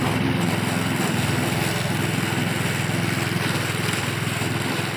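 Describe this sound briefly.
Petrol walk-behind lawn mower engine running steadily while it is pushed through grass, mowing.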